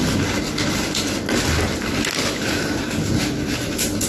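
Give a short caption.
Several faint, sharp clicks of a small screwdriver against the metal parts of a quartz wristwatch movement, scattered with gaps between them, over low room noise.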